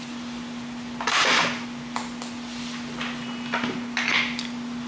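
Knocks and clicks of small objects being handled, likely makeup tools and a palette, with one sharp louder knock about a second in and a few lighter taps after it, over a steady low hum.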